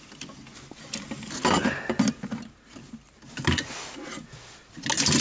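Small ice-fishing rods, reels and lures rattling and clicking against a plastic tackle box as hands rummage through it. There are scattered light clicks, with louder clattering bursts about one and a half, three and a half and five seconds in.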